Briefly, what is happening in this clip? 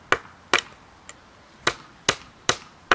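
Hand hammer striking a metal rod on a hammer-head anvil set in a wooden stump.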